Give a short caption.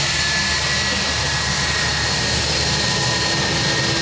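A jet airliner's engines running, with a high whine that slowly drops in pitch over a steady roar.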